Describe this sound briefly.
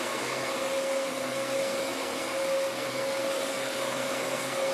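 Dyson upright vacuum cleaner switched on with a click.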